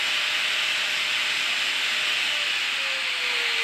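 Angle grinder's universal motor running with a steady high hiss and a thin whine. About two and a half seconds in, the whine starts falling in pitch: the motor is slowing as the TRIAC speed controller turns its voltage down.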